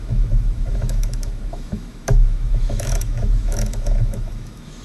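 A small hand tool is loosening the screw that holds an internal zinc anode in a Suzuki DF250 outboard's aluminum anode cover. It makes scattered metal clicks and ticks in a few short clusters, with a steady low hum underneath.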